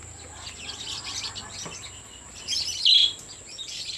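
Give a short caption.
Yellow lovebirds chirping.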